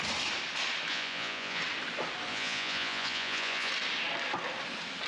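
Ice hockey play: steady scraping of skate blades on the ice, broken by repeated clacks and thuds of sticks and puck, some against the boards.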